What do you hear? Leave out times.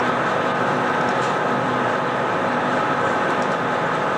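Steady, loud roar of a glassblowing hot shop's furnace and glory-hole burners and blowers.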